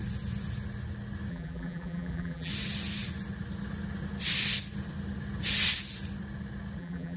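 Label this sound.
air chuck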